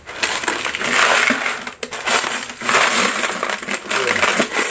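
Money tipped out of a jar-shaped piggy bank onto a pile on a tiled floor: crumpled paper banknotes rustling and tumbling, in several surges, with clinking.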